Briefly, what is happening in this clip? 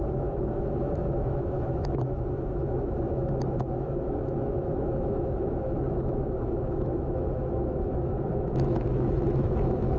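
Steady wind rush over the microphone with tyre hum from a gravel bicycle rolling at speed.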